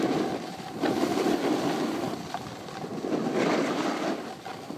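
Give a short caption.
Wind rushing over a phone's microphone during a downhill ski run.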